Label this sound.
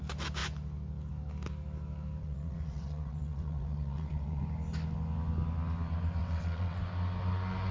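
airplane engine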